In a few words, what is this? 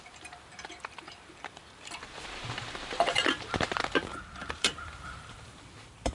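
water pouring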